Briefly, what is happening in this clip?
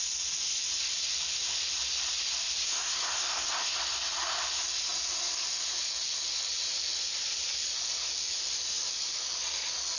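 Spray paint hissing from a spray nozzle in one long unbroken burst that starts abruptly.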